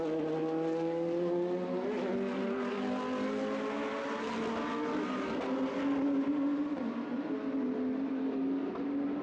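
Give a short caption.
High-performance car engines running hard on a race track, their pitch rising and falling as they accelerate and change gear, with more than one car heard at once.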